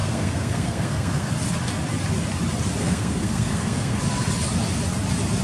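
Steady low rumble of background noise with a faint hiss above it, without any distinct animal calls.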